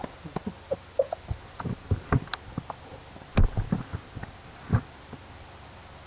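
Irregular knocks, bumps and clicks of handling noise picked up by a laptop's built-in microphone. The loudest thump comes about three and a half seconds in, and they stop shortly after five seconds, leaving a low hum.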